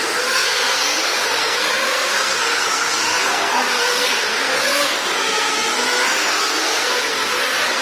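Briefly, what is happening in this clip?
Several nitro-fuelled glow engines of RC sprint cars running at high revs together: a steady, dense, high-pitched whine whose pitch wavers as the cars lap.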